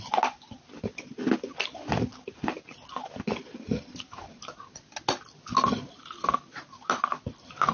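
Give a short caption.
A person biting pieces off a terracotta clay pot and chewing them close to the microphone: an irregular run of sharp cracks, with gritty grinding between them.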